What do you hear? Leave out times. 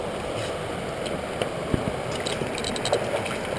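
Steady rushing of river water, with scattered scrapes, rustles and footsteps as someone pushes through streamside grass and plants.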